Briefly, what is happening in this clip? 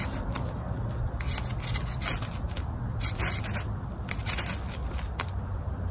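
A steel striker scraped repeatedly down a ferrocerium (ferro) rod to light birch bark tinder: a series of short, irregular scraping rasps.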